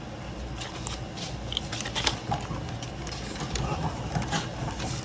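Paper banknotes rustling and crinkling as they are handled and counted, with scattered light clicks and taps over a low steady hum.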